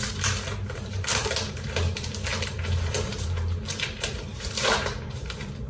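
Knife slitting and pulling apart clear plastic wrap, giving irregular crackles and rustles of the film; the loudest crackle comes about five seconds in.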